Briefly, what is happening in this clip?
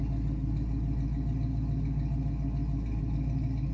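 1965 Ford Mustang's 289 small-block V8 idling steadily, heard at the chrome exhaust tip.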